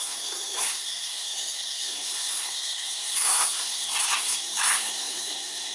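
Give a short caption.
Macaques moving about in a tree: scattered short rustles and snaps of leaves and branches.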